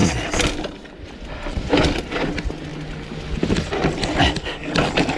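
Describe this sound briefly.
Mountain bike clattering and rattling over a rough dirt singletrack, tyres crunching on dirt and stones, with irregular knocks from the bumps.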